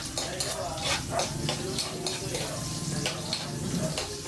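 Garlic and ginger sautéing in hot oil in a wok on a gas burner, sizzling steadily while a metal spatula stirs, scraping and clinking against the pan many times.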